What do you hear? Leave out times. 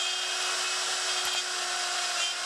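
Workshop machining of plywood. A few sharp knocks.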